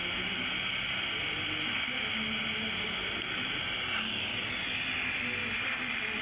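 Glassblowing bench torch burning with a steady hiss. The hiss shifts slightly about four seconds in.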